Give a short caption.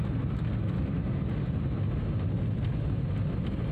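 Steady road and engine noise heard from inside a moving car's cabin, a low even rumble with no change in pace.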